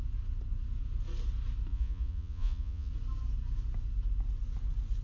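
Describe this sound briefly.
Steady low rumble of a Honda car idling, heard from inside the cabin.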